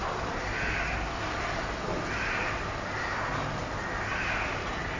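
A crow cawing faintly, one call about every two seconds, three times.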